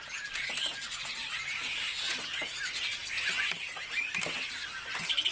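Many caged songbirds chirping and twittering at once, a dense overlapping chatter of short high calls, with a rapid trill about four and a half seconds in.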